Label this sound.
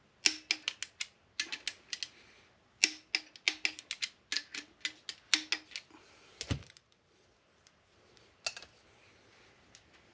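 torque wrench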